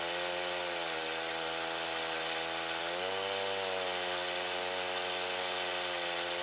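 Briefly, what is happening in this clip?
Stihl 090 two-stroke chainsaw running at high revs with its chain spinning, on a test run of a drip-feed bar oiler.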